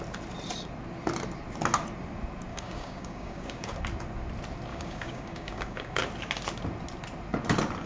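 Clear plastic bag around a new PLA filament spool being opened and handled by hand: irregular crinkling and crackling, loudest about one and a half seconds in and near the end, over a steady low hum.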